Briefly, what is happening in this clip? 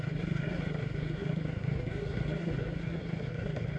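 Quarter midget race car's small single-cylinder engine running steadily while lapping, heard close up from a camera mounted on the car.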